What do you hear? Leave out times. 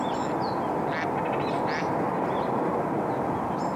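Calls at a great cormorant nesting colony: many short high chirps scattered throughout.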